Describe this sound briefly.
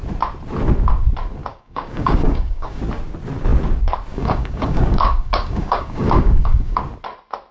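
Horse hooves clip-clopping in an uneven, quick rhythm of knocks.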